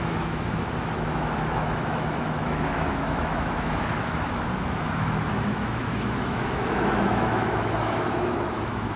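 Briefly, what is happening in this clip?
Road traffic: cars and other motor vehicles passing on a busy multi-lane road, a steady mix of engines and tyre noise.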